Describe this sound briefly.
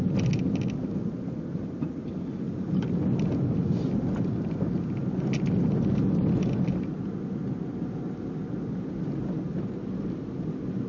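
Car driving, heard from inside the cabin.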